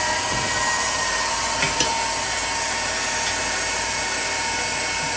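Electric stand mixer running at speed, its flat beater churning a liquid batter in a steel bowl; a steady motor whine, with two short knocks about one and a half seconds in.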